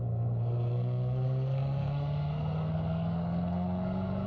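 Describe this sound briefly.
C7 Corvette Z06's supercharged LT4 V8 exhaust, running through long-tube headers and a catted X-pipe, heard close to the tailpipes while driving.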